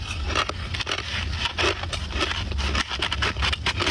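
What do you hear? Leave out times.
Hard clear ice being bitten and chewed close to the microphone: a dense, continuous run of crunching and cracking, with fingers scraping through crushed ice in a plastic tub. A steady low hum runs underneath.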